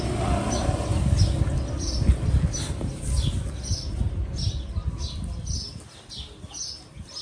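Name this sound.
chirping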